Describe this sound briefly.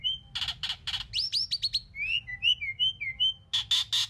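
Asian pied myna singing a rapid, varied jumble of whistles, chirps and harsh buzzy notes.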